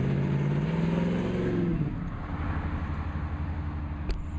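350 Chevy small-block V8 of a 1937 Ford coupe street rod, breathing through block-hugger headers and Flowmaster mufflers, accelerating with a rising exhaust note for about two seconds, then running steadily as the car drives away. A single sharp click about four seconds in.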